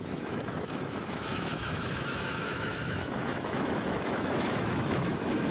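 Small motorcycle being ridden, its engine running steadily under heavy wind noise buffeting the microphone.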